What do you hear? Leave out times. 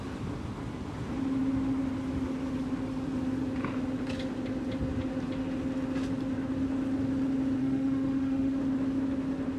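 Kromhout 3LSD marine engine of an old workboat running steadily, shortly after being started.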